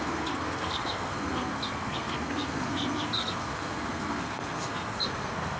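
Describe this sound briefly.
A brood of Rouen ducklings peeping: many short, high cheeps come in scattered runs throughout, over a steady background hiss.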